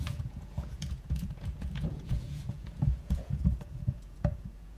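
Irregular soft knocks and thumps of a handheld camera being moved about and set down by the table, a few sharper clicks among them; they die down near the end.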